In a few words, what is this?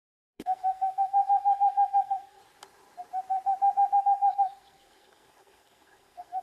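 animal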